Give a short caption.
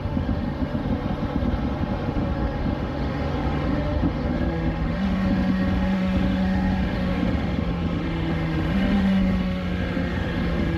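BMW S1000XR inline-four engine running at steady revs under way.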